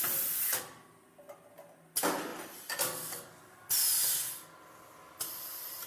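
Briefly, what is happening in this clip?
Pneumatic cylinders on an automated stamping die cycling: sharp hisses of compressed air exhausting from the valves.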